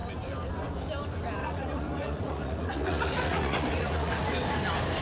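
Boat engine running with a steady low drone, under the chatter of several people.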